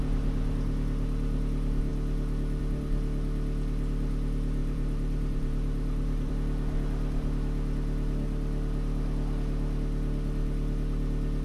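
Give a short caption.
2018 Toyota C-HR's 2.0-litre four-cylinder engine idling steadily through an HKS Legamax cat-back exhaust, heard at its dual tailpipes.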